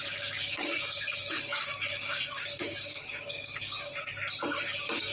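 Water being poured into a frying pan of onion-cashew paste and stirred in with a wooden spatula, with a steady watery splashing and a few short knocks of the spatula against the pan.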